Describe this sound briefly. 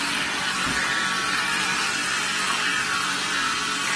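Electric toothbrush buzzing steadily as it brushes a dog's teeth.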